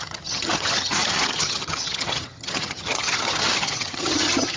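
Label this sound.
plastic bag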